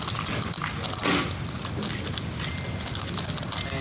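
A JPearly Galaxy Megaminx v2 M being turned rapidly in a speedsolve: a fast, uneven stream of plastic clicks and clacks as its faces snap round, with one louder clack a little over a second in.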